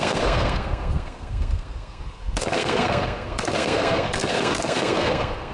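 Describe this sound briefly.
About ten AR-15 rifle shots fired at an uneven pace.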